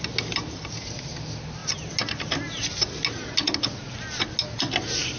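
Scattered light metallic clicks and taps of a spanner working on a diesel tractor's fuel-system bleeder screws and fittings, about ten separate clicks, with faint bird chirps near the end.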